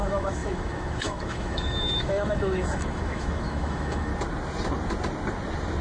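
Truck's ignition key turned to on with a single sharp click about a second in, then a brief faint high beep, over a low steady rumble in the cab.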